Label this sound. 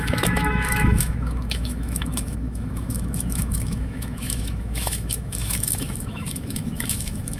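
chicken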